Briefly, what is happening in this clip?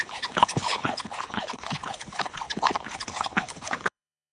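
Cat sucking on a baby-bottle nipple.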